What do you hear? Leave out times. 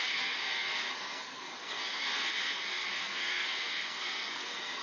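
JBC hot air rework station blowing through its nozzle at 50% airflow and 350 °C, heating a phone's SIM card reader to melt its solder for removal.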